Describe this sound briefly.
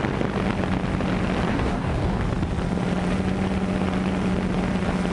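Multirotor drone's motors and propellers humming under wind rushing over the microphone.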